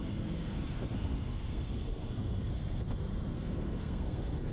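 Wind rushing over the helmet microphone of a moving motorcycle, with the engine running steadily beneath it.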